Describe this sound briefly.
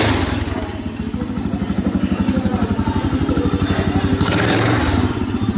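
Small motorcycle engine running steadily as the bike rides the sloped wooden track of a wall-of-death drum, swelling louder several times, with thumps from the wooden boards.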